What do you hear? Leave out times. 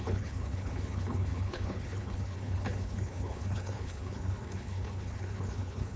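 Minced garlic sizzling in hot oil in a stainless steel pot as it is stirred with a wooden spatula. Scattered small clicks and scrapes of the spatula against the pot sound over a steady low hum.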